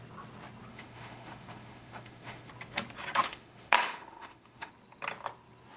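Small wrench working a Chicago-style screw out of the plastic receiver shroud of a Hi-Point 995 carbine, loosening the shroud for removal. Faint rubbing and scraping at first, then a series of light metallic clicks and knocks. The loudest is a short ringing clink about four seconds in.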